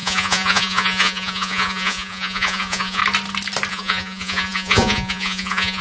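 Hot cooking oil sizzling and crackling in a steel wok, where smoked mackerel tuna has just been fried. A steady low hum runs underneath, and there is a dull knock about four and a half seconds in.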